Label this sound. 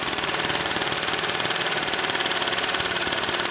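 impact wrench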